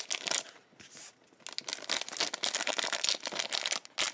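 Trading-card booster pack being opened and its cards handled: the pack's plastic wrapper crinkling and the cards rustling. It comes in a brief burst at the start, then a longer run from about one and a half seconds in.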